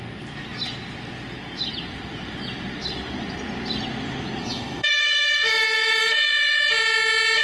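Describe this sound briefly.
German fire engines' two-tone sirens (Martinhorn), with an emergency vehicle approaching and passing; after a sudden cut the sirens stop and short high chirps like small birds are heard over quiet street sound.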